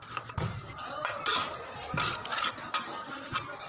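Steel brick trowel working mortar: several sharp clinks and taps with short scraping strokes, as mortar is scraped along the brick course and scooped from a steel mortar pan.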